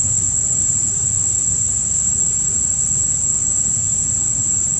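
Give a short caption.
Continuous high-pitched drone of forest insects.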